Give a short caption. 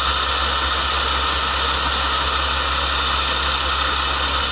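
KiHa 47 diesel railcar idling with a steady low hum.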